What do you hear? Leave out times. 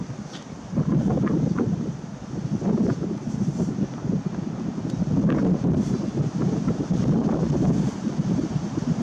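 Wind buffeting the microphone, a loud steady rushing, with rustling as the camera is carried in among spruce branches.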